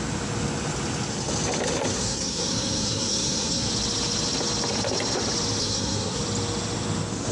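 Plastic tool case of an OTC 4530 power steering pump pulley set being opened and its heavy steel puller pieces handled: a sharp click about two seconds in, then a few knocks and clinks around five seconds as a forcing screw is lifted out. A steady high buzz runs in the background.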